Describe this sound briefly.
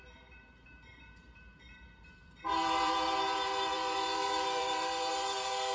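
Locomotive air horn on a BNSF Dash 9 blowing the grade-crossing signal.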